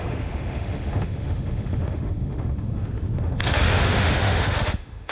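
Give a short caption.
Cluster bomb submunitions detonating across the target area.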